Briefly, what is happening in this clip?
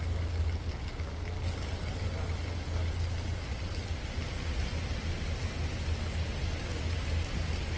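Wind rumbling on the microphone over a steady hiss of outdoor noise.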